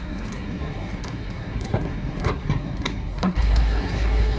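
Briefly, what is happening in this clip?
Roadside traffic noise with a steady low engine hum.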